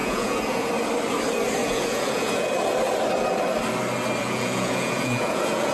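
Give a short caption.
Upright vacuum cleaner running steadily while pushed across a hardwood floor and onto a rug.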